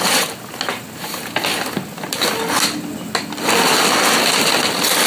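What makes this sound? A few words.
paper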